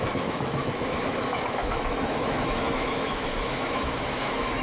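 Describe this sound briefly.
Colas Rail Freight Class 70 diesel locomotive passing.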